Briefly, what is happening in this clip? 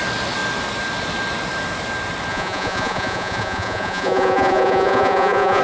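A locomotive's multi-chime air horn sounds out of sight.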